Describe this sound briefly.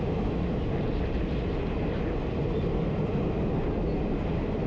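Passenger express train running, a steady loud rumble and rattle of the coaches on the track.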